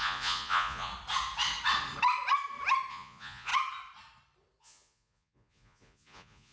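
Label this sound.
dog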